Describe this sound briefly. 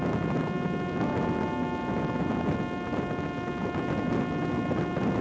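Parrot Disco's electric pusher motor and propeller giving a steady, high buzzing whine in flight, over rushing wind noise.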